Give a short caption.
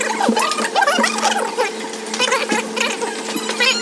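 Restaurant table sounds of a meal: scattered small clicks and taps of chopsticks against a lacquered bowl and dishes, with faint voices of other diners, over a steady low hum.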